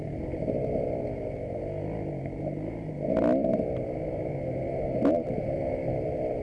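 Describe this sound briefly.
Enduro dirt bike engine revving up and down over and over as the bike is ridden over rough ground, with scattered knocks and clatter from the bike hitting bumps.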